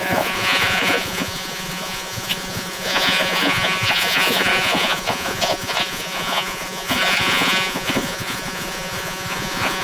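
Light clicks and rattles from handling a sewer inspection camera's push cable and reel as the camera head is eased back and forth in the pipe: a cluster of clicks about three and a half seconds in, then a few single ticks, over a faint steady hum.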